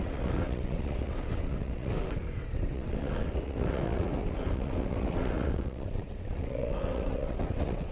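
Strong gusting wind buffeting the microphone, with a Honda Africa Twin's parallel-twin engine running underneath as the bike pulls away on gravel.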